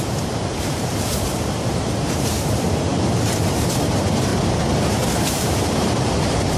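Steady wash of surf on a sandy beach, with a few faint, brief swishes of sand as a female loggerhead turtle flings sand back with her flippers to bury her nest.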